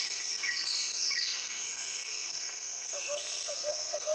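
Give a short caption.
Tropical jungle ambience of insects and birds calling.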